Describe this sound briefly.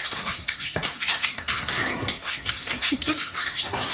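A man shadowboxing in boxing gloves, making a rapid run of sharp huffing breaths and grunts, with rustling and scuffing of gloves and robe.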